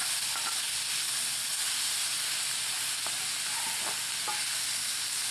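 Shaved beef, bell pepper and onion frying and sizzling in a skillet as they are stirred with a spatula, which scrapes and clicks against the pan a few times.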